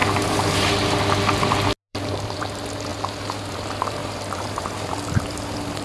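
Chicken curry simmering in a frying pan on a gas burner, the sauce bubbling with small scattered pops over a steady low hum. The sound breaks off for a moment a little over a third of the way in.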